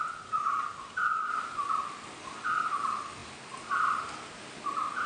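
A bird calling over and over in short, clear whistled notes, often in pairs, one to two notes a second.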